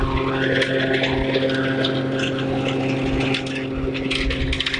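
Weiwei 9ZF-400 feed grinder running with a steady hum, together with a woven plastic sack rustling and hands scooping freshly ground corn meal.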